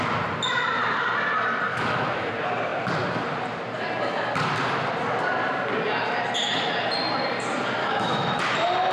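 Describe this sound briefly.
Volleyball being played indoors: repeated sharp smacks of the ball being served, passed and spiked, under players' shouts and calls, all echoing in a large gym.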